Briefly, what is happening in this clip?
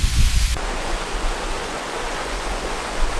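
Mountain creek water rushing over boulders and stones in a steady, loud rush.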